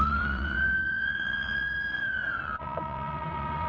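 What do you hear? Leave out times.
Fire truck siren wailing.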